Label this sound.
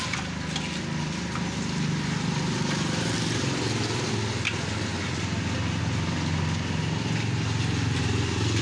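vehicle engine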